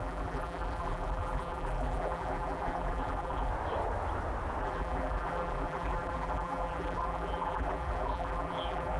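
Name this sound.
bird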